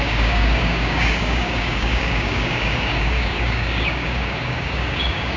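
Diesel bus engine running steadily, a low rumble, with a few short high chirps above it.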